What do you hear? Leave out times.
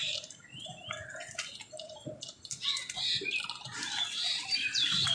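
A flock of house crows calling in bouts while feeding, a busy mix of harsh calls and chirps, with many sharp clicks throughout.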